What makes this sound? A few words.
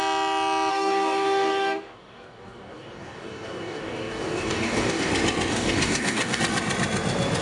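diesel train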